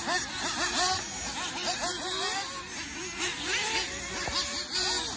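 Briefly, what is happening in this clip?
Several nitro-powered RC off-road buggies racing, their small engines revving up and falling back in pitch over and over with throttle as they go round the track.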